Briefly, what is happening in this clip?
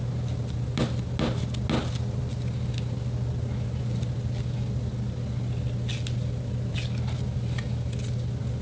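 Hands squeezing and stretching a glitter-filled gel stress ball, with faint sticky handling ticks over a steady low hum.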